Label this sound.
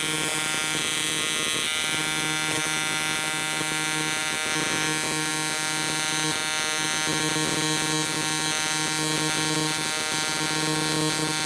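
TIG welder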